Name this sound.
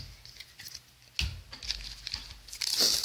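card pack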